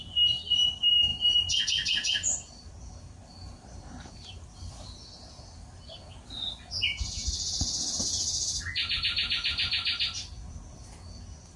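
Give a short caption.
Birds singing.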